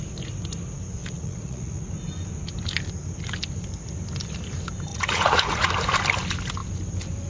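Bare hands patting and smoothing a wall of wet mud, with soft wet slaps and squelches and a louder sloshing of muddy water lasting about a second near the end.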